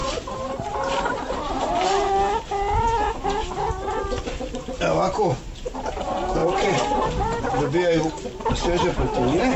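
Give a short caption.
A flock of Tetra laying hens clucking continuously as they crowd together, with a few scraping knocks from a hoe digging in the soil.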